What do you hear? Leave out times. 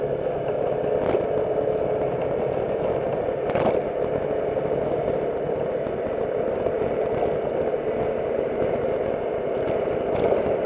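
Aprilia SportCity scooter's engine with road and wind noise while riding.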